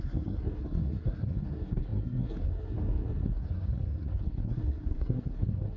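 Wind rushing over the microphone with the low rumble of a Honda NC750X's parallel-twin engine underneath, riding at about 35 km/h.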